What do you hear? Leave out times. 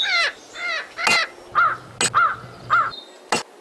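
Machete blade chopping into dry wood, sharp single strikes at irregular intervals, among repeated calls of birds.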